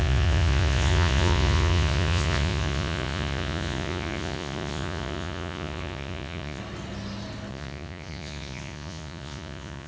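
A motor vehicle's engine hums close by at first, then fades away steadily over several seconds, leaving faint street noise.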